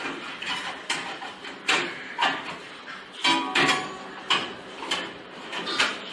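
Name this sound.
ceiling work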